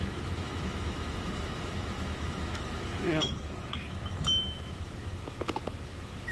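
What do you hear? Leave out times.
Steady electric-motor hum of shop machinery with a few fixed tones running through.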